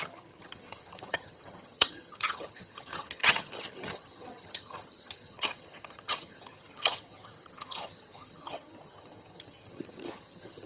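Close-up eating sounds: a person biting and chewing crisp food, with sharp, irregular crunches about every half second and a louder crunch about three and a half seconds in.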